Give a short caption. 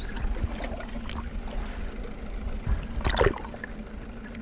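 Water sloshing and splashing around a small open boat, with scattered knocks and a faint steady low hum underneath.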